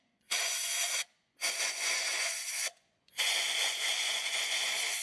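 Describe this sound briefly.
Compressed-air blow gun hissing in blasts as it blows dirt out of the spark plug wells. It gives three blasts, each starting and stopping sharply: a short one, a slightly longer one.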